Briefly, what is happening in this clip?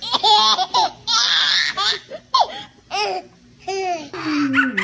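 A baby laughing in a long run of short, high-pitched bursts.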